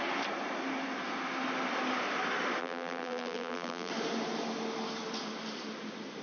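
A motor vehicle passing by: a steady engine hum with road noise that grows louder to a peak a little past the middle, then fades away.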